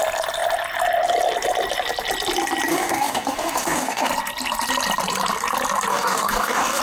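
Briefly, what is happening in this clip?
Thick smoothie poured in a steady stream into a tall glass, splashing as the glass fills.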